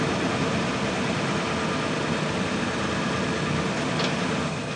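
Toyota 4Runner's engine idling steadily.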